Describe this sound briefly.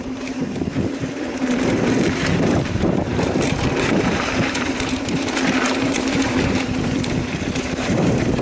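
Mountain bike riding down a dirt trail: tyres rolling and crunching over gravel and rock, with wind on the microphone. A steady hum comes and goes several times.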